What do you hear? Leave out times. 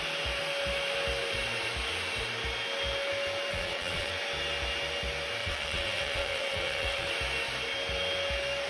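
A small handheld electric power tool runs at a steady, slightly wavering speed, with a continuous grinding rub as a cutter bit for grooving ACP sheet is sharpened.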